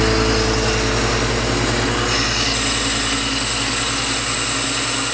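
Wood lathe running while a Vega copier's cutter shapes the spinning spindle blank: a steady motor hum under an even hiss of cutting.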